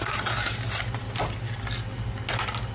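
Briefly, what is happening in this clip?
Stiff plastic blister pack crackling and snapping as it is pried open and a die-cast toy car is pulled free of its cardboard card: a string of irregular sharp crackles and clicks.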